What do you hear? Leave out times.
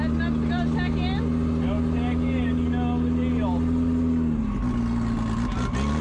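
Turbocharged 2JZ inline-six in a Camaro race car running steadily at low speed, heard from inside the cabin.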